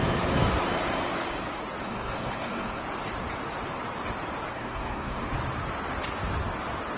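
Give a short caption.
Cicadas calling in one steady, high, continuous drone over the low rumble of street traffic.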